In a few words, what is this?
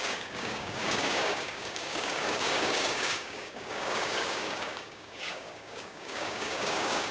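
mattress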